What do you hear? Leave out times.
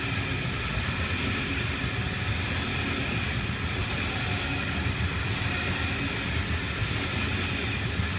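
Freight train's container wagons rolling past on steel rails: a steady low rumble of wheels on track.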